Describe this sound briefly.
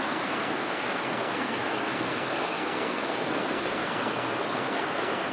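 Small waterfall pouring down a rock face and splashing into a pool and over rocks: a steady, even rush of falling water.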